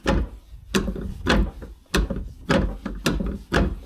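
A Trabant 601 wheel, screwed loosely onto the hub with two nuts, is jerked repeatedly like a slide hammer to pull the brake drum off. It gives a heavy knock about twice a second, eight or nine in all.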